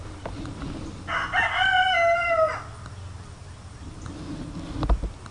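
A rooster crowing once: a single call about a second and a half long that drops in pitch at the end.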